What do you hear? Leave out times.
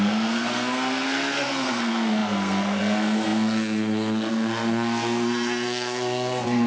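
Small hatchback rally car's engine launching hard from a standing start and accelerating away at full throttle. Its pitch climbs.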